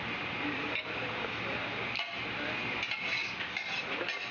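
Metal utensil clinking and scraping against a stainless steel pan while serving pasta: a couple of single clinks, then a quick run of clinks in the second half, over a steady background noise.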